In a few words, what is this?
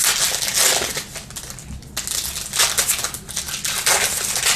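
card packs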